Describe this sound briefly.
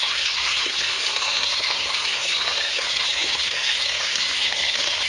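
Steady stream of water pouring and splashing into a glass aquarium tank as it fills to the brim.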